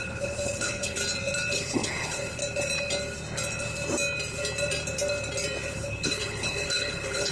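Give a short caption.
Many cowbells on the necks of a grazing herd of cows, ringing and clanking together in a continuous, overlapping jangle.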